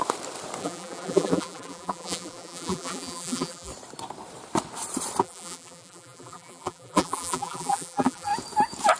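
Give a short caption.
Wild turkey gobblers gobbling: rapid rattling calls several times.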